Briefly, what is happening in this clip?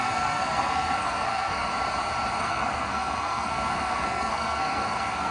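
Electric heat gun running steadily, held close to a sun-faded plastic fairing: an even rush of blown air with a faint whine.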